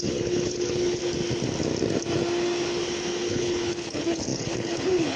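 Electric kitchen mixer running steadily, a constant motor hum over a whirring noise; the hum's pitch dips briefly and recovers near the end.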